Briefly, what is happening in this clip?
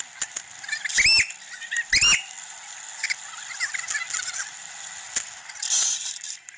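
Three loud, shrill whistle toots.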